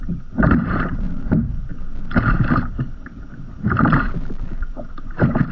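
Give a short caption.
Sea water lapping against the hull of a kayak drifting at rest.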